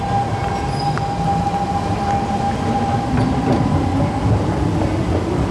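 Singapore MRT electric train rumbling, its motor whine rising steadily in pitch as it accelerates, while a steady hum fades out about halfway through.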